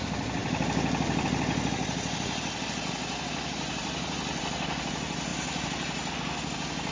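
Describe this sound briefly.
Homemade bandsaw sawmill running steadily as its blade saws lengthwise through a short teak log.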